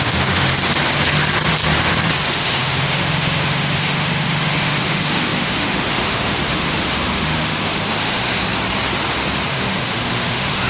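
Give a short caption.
Steady rain falling on bare dirt ground and scrub.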